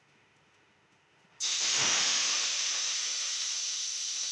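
Sliced onions dropped into hot oil, starting a sudden loud sizzle about one and a half seconds in that carries on steadily as they begin to fry.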